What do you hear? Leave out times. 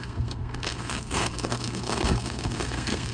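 Clear plastic shrink-wrap being torn and peeled off a cardboard trading-card box, crinkling and crackling.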